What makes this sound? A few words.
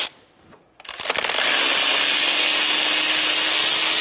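power tool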